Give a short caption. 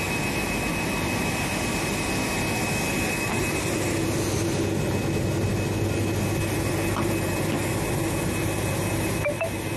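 Single-pass inkjet printer running.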